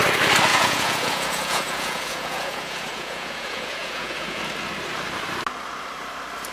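A vehicle running, loudest about half a second in, then a steady hum.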